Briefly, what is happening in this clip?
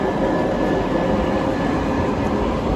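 Chevrolet Omega 4.1 straight-six idling steadily through a newly fitted sport exhaust with a large muffler. Two short knocks come early.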